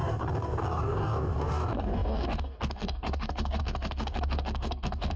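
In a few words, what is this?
paintball marker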